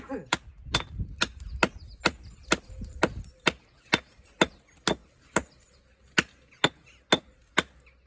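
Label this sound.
hammer on stone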